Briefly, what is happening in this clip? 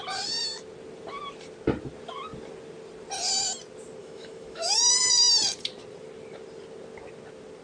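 Young kittens, about two and a half weeks old, mewing repeatedly.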